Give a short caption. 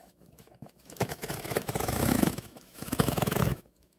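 A cat purring steadily, close to the microphone. After a cut, a cardboard shipping box is opened and handled, with two long stretches of loud tearing and scraping of cardboard and packaging.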